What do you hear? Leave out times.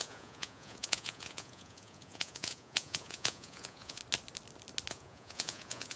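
A paper bag crinkling and rustling as it is handled, over the irregular crackle and snap of a wood campfire.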